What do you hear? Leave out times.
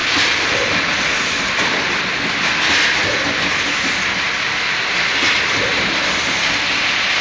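Stand-up zipper pouch packing machine running: a loud, steady mechanical hiss with a sharp click now and then.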